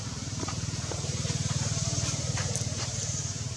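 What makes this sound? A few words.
engine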